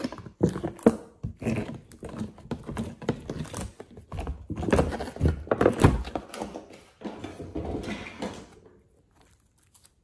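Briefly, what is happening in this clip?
Soft fluffy slime being squeezed, stretched and pulled apart by hand, giving off rapid sticky crackles and small pops.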